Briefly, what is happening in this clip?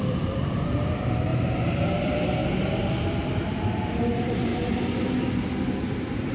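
Sydney Trains Waratah double-deck electric train pulling out of the platform: its traction motors whine, rising in pitch as it gathers speed, over a steady rumble of wheels on rail, and the sound dies away as the train clears the station.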